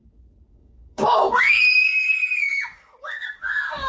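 A person screaming in fright: one long, high-pitched scream starting about a second in, followed by two shorter cries near the end.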